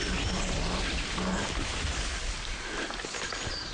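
Homemade electric bike ridden off-road through long grass: a rough rumble of wind and jolting over uneven ground, with a low hum in the first second and a half. It eases off over the last couple of seconds, with a few sharp clicks and knocks.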